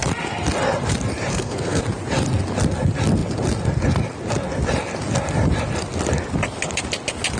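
A young mare trotting on the dirt footing of an indoor arena: a steady rhythm of hoofbeats with the noise of the horse's movement.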